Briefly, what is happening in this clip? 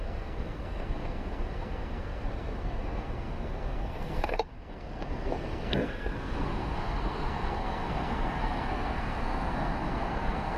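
Alexandra Falls, a large waterfall, giving a loud, steady rush of falling water.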